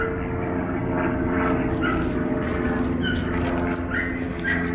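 Dogs whining and giving short yips, several brief high-pitched cries spread across a few seconds, over a steady low hum.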